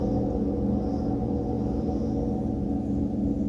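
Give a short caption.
Steady low hum made of several held tones that does not change.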